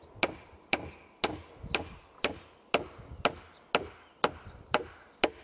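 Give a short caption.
A hammer driving a wooden peg into a joint of a round-log timber frame.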